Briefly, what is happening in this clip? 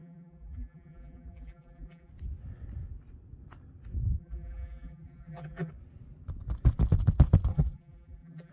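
Handling noises in and around a pickup truck's cab: scattered clicks, knocks and rustling.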